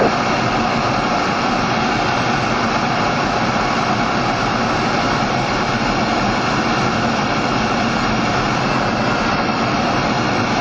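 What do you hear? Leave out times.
A MiG-29UB's twin Klimov RD-33 turbofan engines running at high power in the climb, a loud, steady rush of engine and airflow noise.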